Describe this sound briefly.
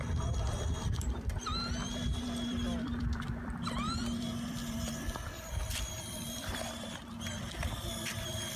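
Small plastic three-wheeled kick scooter rolling over a concrete sidewalk, a low rumble with occasional clicks.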